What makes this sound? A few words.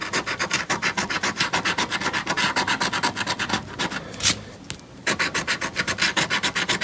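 scratch-off ticket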